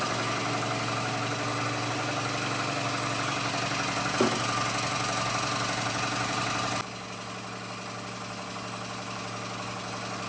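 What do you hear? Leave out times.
Peugeot 206 1.4 diesel engine idling steadily, with a few sharp clicks.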